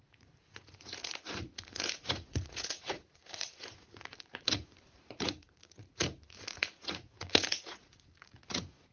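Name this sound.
slime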